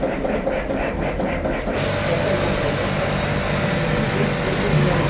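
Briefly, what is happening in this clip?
Portable electric pressure washer spraying a water jet onto an air-conditioner filter: a steady hiss of spray over the pump motor's hum.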